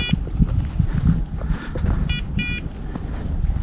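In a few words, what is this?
beeper collar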